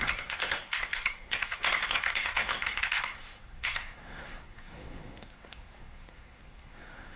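Typing on a computer keyboard: a quick run of keystrokes for about four seconds, then a few scattered clicks.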